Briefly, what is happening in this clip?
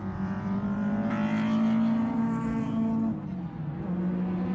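Car engine pulling hard.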